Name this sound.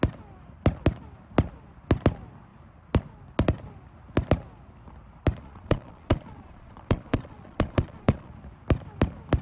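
fireworks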